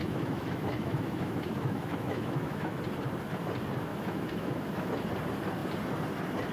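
Heidelberg 28×40 offset printing press running: a steady, loud mechanical clatter of its turning rollers and drive, with light ticks through it.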